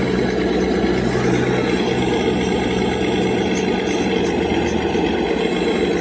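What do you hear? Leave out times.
Hydraulic pump of a radio-controlled long-reach CAT excavator model running steadily as a continuous whine. Its pitch shifts slightly now and then as the boom and arm move under load.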